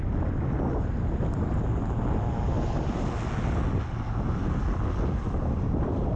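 Loud, steady wind rumble buffeting the camera microphone during a fast downhill ride on a bicycle, mixed with the hiss of Kenda K-Rad tyres rolling through water on wet asphalt.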